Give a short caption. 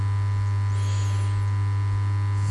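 A steady low electrical hum.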